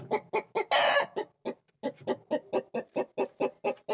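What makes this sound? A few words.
chicken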